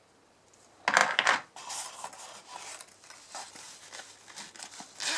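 Test probes and their leads clatter as they are set down in a cardboard box: a sharp click, then a couple of louder clacks about a second in. A padded fabric carrying case is then picked up and handled, rustling and scraping, loudest near the end.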